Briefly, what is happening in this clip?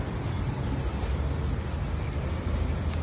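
Steady low rumble of street background noise, with a few light clicks of a metal spatula on a flat roti griddle.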